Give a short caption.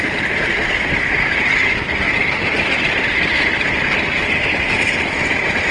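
Diesel-hauled passenger train running steadily, heard from an open coach window behind a Class 47 locomotive: a continuous rush of wheels on the rails mixed with wind, with a steady high hum running through it.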